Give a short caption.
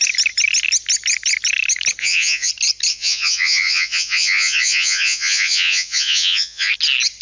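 Swiftlets (walet) chattering: a dense, continuous mass of rapid high-pitched twittering chirps, many birds overlapping. This is a swiftlet lure call of the kind played to draw the birds into a nesting house.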